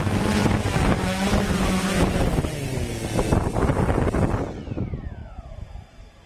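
Quadcopter drone's motors and propellers buzzing loudly, then spinning down in a falling whine from about four and a half seconds in, after it touches down on grass; the sound fades to a low hiss near the end.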